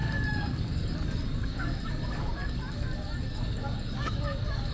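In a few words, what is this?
animal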